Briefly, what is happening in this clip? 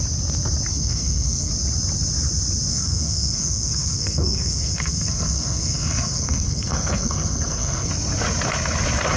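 Steady high-pitched chirring of insects, with the rustle and knocks of a wet fish-trap net and its catch being handled over a plastic bucket in a wooden boat.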